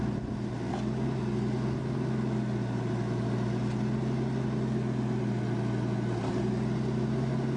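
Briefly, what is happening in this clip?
Timberjack forwarder's diesel engine running steadily while its hydraulic crane swings.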